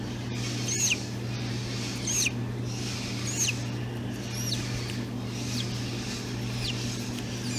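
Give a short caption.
Hatching parrot chick peeping.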